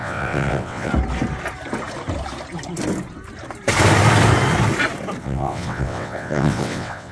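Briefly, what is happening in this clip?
Water poured from a bucket into a large tank, splashing in two pours.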